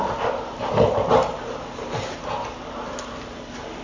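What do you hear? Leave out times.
A person chewing and biting corn on the cob, with mouth sounds and small clicks.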